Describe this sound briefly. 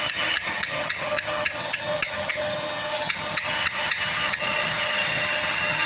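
Hand chisel struck with a wooden mallet, cutting into a carved wooden furniture leg: many quick, light taps at an uneven pace, over a steady background hum.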